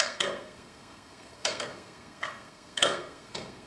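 Clicks of a small plastic IKEA Shortcut button being pressed repeatedly, about seven clicks, several in quick pairs, the loudest about three seconds in. The paired lamp stays lit throughout: the button switches the light on but not off.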